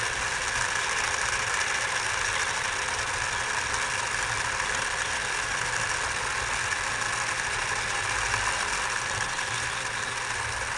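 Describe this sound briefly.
Steady rumble and hiss of a home-made ride-on miniature steam train running along its track, heard from a camera riding on the train.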